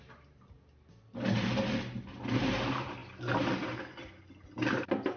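Kitchen sink garbage disposal run with water in three short bursts, each switched on and off abruptly, with a metal toothpick caught in the disposal.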